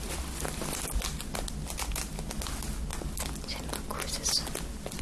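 Crinkling and crackling of something handled close to the microphone: a dense run of small, sharp crackles with no pause.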